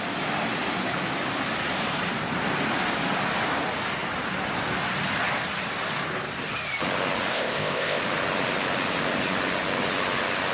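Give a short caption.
AV-8B Harrier II jump jet's Rolls-Royce Pegasus turbofan running at hover power, a steady loud rushing jet noise as the aircraft hovers and lowers vertically toward the ship's deck.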